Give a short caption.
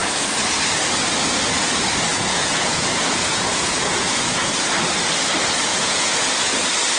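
Self-service car-wash pressure wand spraying foam onto a car's body and windscreen.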